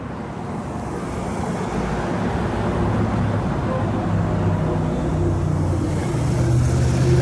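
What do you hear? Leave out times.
City street traffic: a steady wash of road noise from passing cars, with the low hum of running engines.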